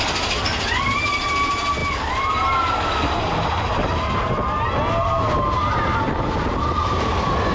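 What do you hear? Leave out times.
Mine-train roller coaster running along its track with a steady rumble and rattle.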